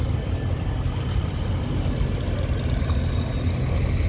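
Car engines of a slow-moving queue of old cars, a steady low rumble.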